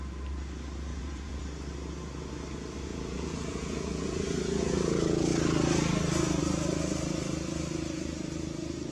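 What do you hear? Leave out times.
Engine noise of motor vehicles going past.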